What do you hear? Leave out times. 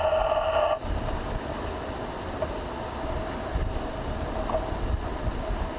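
American Pacemaker engine lathe turning a large hydraulic cylinder under a grooving cut, with a loud steady whine over a low rumble.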